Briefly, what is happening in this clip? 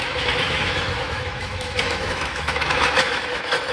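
A machine running steadily and loudly: a constant hum with a hiss above it and scattered clicks.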